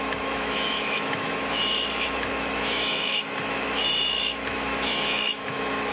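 Drill grinder's wheel running steadily with a hum as the step of a two-flute step drill is ground against it. A higher-pitched grinding rasp comes back about once a second, once for each pass of the cam-driven drill across the wheel.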